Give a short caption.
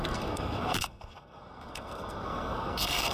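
Steady rushing noise of wind and surf on the beach.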